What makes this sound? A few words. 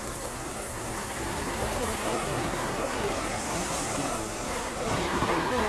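rushing noise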